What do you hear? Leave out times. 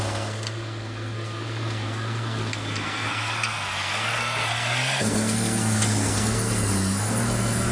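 A four-wheel-drive's engine labouring steadily in low range as it crawls up a steep, dusty rock-and-rut hill climb with the rear locker engaged. The pitch holds steady and rises slightly in places.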